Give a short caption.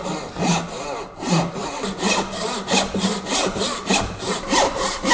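Hand crosscut saw cutting across a beech board in steady back-and-forth strokes.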